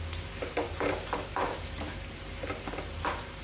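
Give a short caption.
Wooden spatula stirring and scraping mashed potato and fried onions in a frying pan, with irregular knocks against the pan over a light sizzle.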